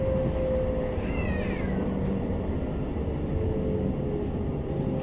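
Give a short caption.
Onboard running sound of a CAF Urbos 3 tram: a steady rumble with traction motor whine.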